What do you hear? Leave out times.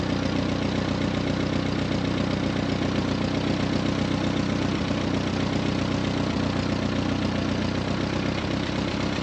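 Ford 8N tractor's four-cylinder flathead engine running steadily at a slow idle.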